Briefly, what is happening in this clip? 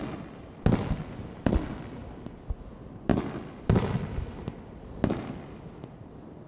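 Fireworks display.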